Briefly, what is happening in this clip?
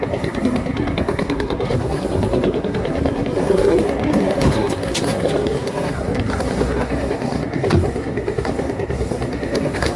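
Fishing boat's engine running steadily.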